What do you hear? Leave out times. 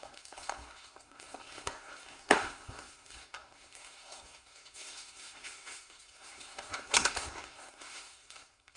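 Hard plastic toy parts of a Rock 'Em Sock 'Em Robots game being handled and fitted together: scattered clicks, knocks and rustling.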